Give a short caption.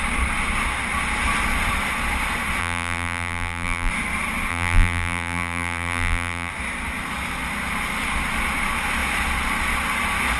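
Steady wind rush on a helmet-mounted camera over a Suzuki V-Strom 650 motorcycle's V-twin engine cruising at a steady speed, with three short low thumps spread through.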